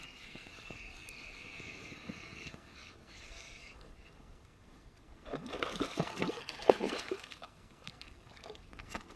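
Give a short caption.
Water sloshing and splashing around a float tube.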